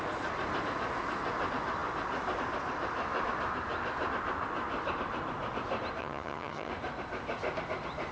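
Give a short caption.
Steam train hauled by the Gresley A3 locomotive Flying Scotsman running with a rapid, even beat.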